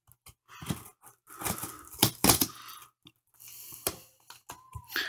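Scissors snipping through packing tape on a cardboard box: a series of sharp snips mixed with scraping and tearing of the tape and cardboard.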